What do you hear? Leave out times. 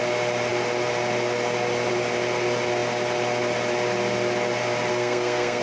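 Steady electrical hum made of several fixed tones over a constant hiss, unchanging throughout.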